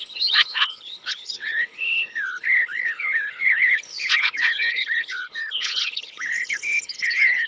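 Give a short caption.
Songbirds singing.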